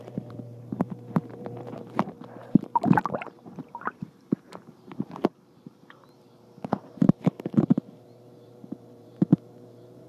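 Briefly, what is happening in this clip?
Muffled underwater sound from a phone sealed in a waterproof case and held under hot-tub water: irregular knocks and bumps of the case, with a couple of louder watery swirls and a steady low hum underneath.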